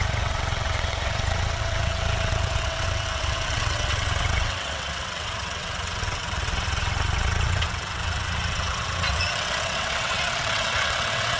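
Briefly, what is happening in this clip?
John Deere 5310 CRDI tractor's diesel engine running steadily under load, pulling a disc harrow, with a thin steady whine over the low rumble for much of the time.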